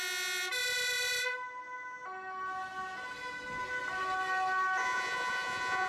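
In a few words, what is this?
siren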